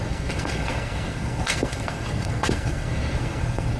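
A few sharp knocks over faint room hiss, the two loudest about a second apart near the middle, with lighter ticks around them.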